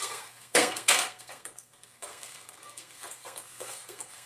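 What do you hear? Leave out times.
Scattered plastic clicks and knocks from handling the front casing of a split-type air conditioner's indoor unit as it is worked loose and taken off.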